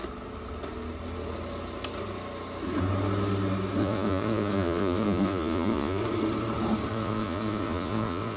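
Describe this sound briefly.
Osterizer countertop blender running, blending a full jar of flan custard mix. A couple of clicks as the lid is pressed down.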